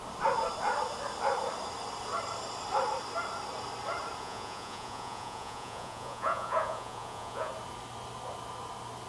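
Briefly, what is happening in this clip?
Roosters held close giving short clucking calls in clusters of a few notes.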